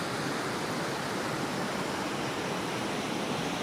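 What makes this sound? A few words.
stream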